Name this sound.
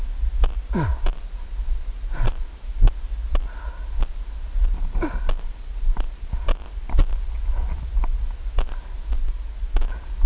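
footsteps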